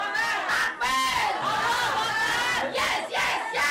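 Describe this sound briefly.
A group of women shouting and cheering together, loud and high-pitched, many voices overlapping in a rally-style cheer.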